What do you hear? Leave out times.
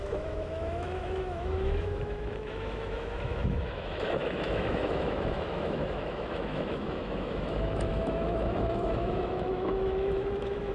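Motor scooter engine running under a steady rush of road noise.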